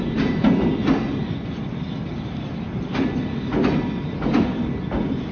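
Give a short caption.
Taiwan Railway E500 electric locomotives, unpowered and being hauled as freight, rolling slowly over the track: steel wheels clicking and clanking irregularly over rail joints and points, over a low rumble.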